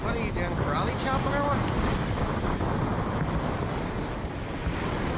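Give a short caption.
Steady wind buffeting the microphone and seas rushing along the hull of a sailing yacht under way in a strong wind and lumpy swell.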